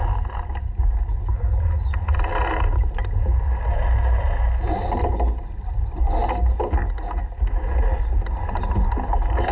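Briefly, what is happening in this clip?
Wind buffeting the microphone and water along the hull of a keelboat sailing, with irregular knocks, clicks and rattles from the crew handling lines and deck gear as the spinnaker goes up.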